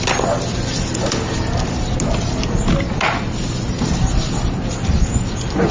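A lemongrass stalk being pulled from its clump in a pot and stripped by hand: about four sharp snaps and crackles, the loudest a little past the middle, over a steady high hiss.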